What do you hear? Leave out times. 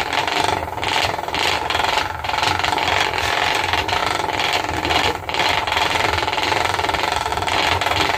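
Wooden spinning wheel treadled at fast production speed while spinning singles, its mechanism chattering and rattling steadily with many small clicks.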